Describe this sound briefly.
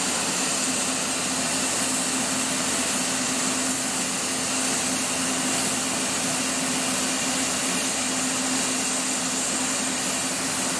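Compressed air hissing steadily from a leaking UL valve under an Indian Railways electric locomotive, the leak that has cut off the locomotive's tractive effort. A steady hum runs underneath.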